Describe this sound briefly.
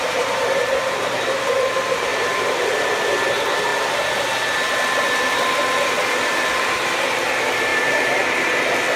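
O gauge three-rail model trains running on the layout: a steady rumble of wheels on track with the motors running and a thin steady whine.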